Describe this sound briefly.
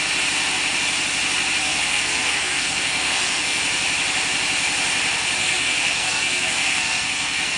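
Band sawmill running steadily with a hissing, machine-like whir.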